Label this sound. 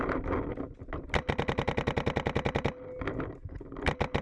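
paintball gun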